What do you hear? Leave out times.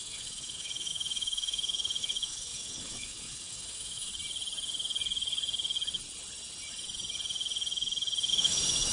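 Steady high-pitched chirring of an insect chorus.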